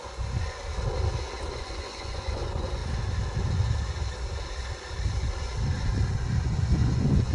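Ground fountain firework burning, spraying sparks with a steady hiss, over a heavy, uneven low rumble.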